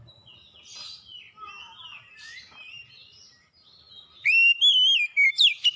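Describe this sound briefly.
Oriental magpie-robin (kacer) singing.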